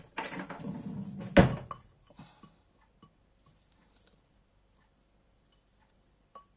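Kitchenware handling: a glass measuring jug and utensils scraping and clinking against a stainless steel bowl, with one sharp knock about one and a half seconds in, then only a few faint clicks.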